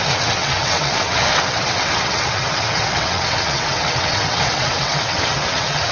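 Sliced gourd cooking in oil and masala in a metal karahi: a steady sizzle, with a low steady hum underneath.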